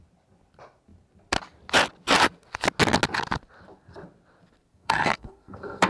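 Puppies chewing on an off-brand action camera right at its microphone: loud, irregular bursts of crunching and scraping from teeth on the camera, in uneven clusters with short scratchy gaps between.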